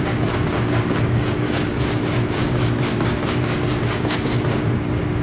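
Paintbrush scrubbing paint into upholstery fabric, a rapid scratchy rhythm of about four or five strokes a second that stops near the end, over a steady low hum.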